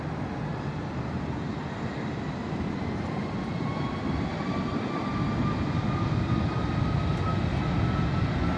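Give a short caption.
Airbus A330-200 jet engines at takeoff thrust during the takeoff roll.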